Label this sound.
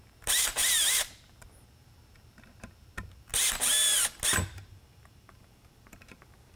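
power drill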